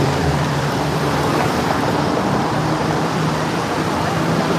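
Steady outdoor city background noise with a low, even hum running under it.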